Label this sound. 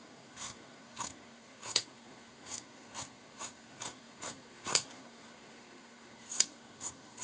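scissors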